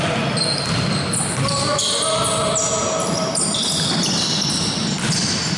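Sounds of a basketball game on a hardwood gym floor: the ball bouncing and sneakers squeaking in short high-pitched bursts as players move.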